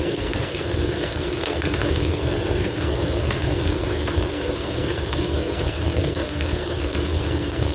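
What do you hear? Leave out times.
Salmon fillet sizzling as it cooks: a steady crackling hiss with an occasional sharper pop.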